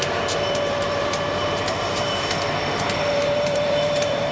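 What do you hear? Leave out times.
CSX SD70MAC and AC4400CW diesel-electric locomotives leading a unit coal train rolling past, a steady rumble with wheel clicks over the rail joints and a steady tone held through most of the passage.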